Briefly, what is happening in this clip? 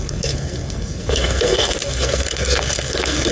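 An egg frying in oil in a metal kadai, with a steel spatula scraping and clicking against the pan.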